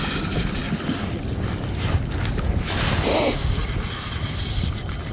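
Wind buffeting the microphone on open water, a steady low rumble, with one short louder sound just before three and a half seconds in.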